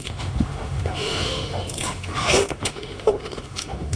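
Close-miked eating of fufu with slimy ogbono and ewedu soup: a string of short wet mouth clicks and smacks from chewing, with a longer wet noisy stretch about a second in.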